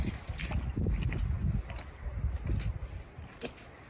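Small boots squelching and shuffling in wet mud and slush, with irregular low rumbling and a few brief sharp clicks.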